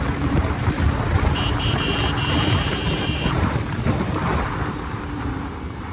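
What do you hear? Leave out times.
Riding a motorcycle in traffic: a steady rush of wind and road noise on the microphone.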